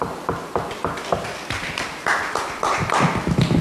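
A small audience clapping: a few separate hand claps at first, about four a second, growing into fuller applause in the middle, then thinning out.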